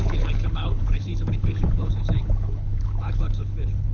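Wind buffeting the microphone, giving a steady low rumble, under a man's faint speech.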